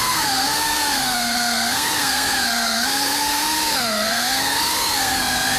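FPV quadcopter's electric motors whining loudly, heard from the onboard camera, the pitch wavering up and down with the throttle and dipping briefly about four seconds in.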